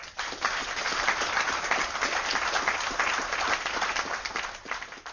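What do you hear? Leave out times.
Audience applauding.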